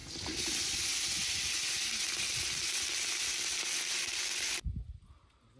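Hot oil sizzling loudly in a pot of sliced potatoes over a wood fire as parboiled rice is tipped in on top. The sizzle starts about half a second in and cuts off suddenly about four seconds later, followed by a few faint knocks.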